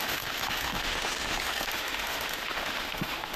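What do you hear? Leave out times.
Technical ice axes, and the climber's crampons, biting into waterfall ice: about a dozen sharp, irregular strikes spread through the stretch.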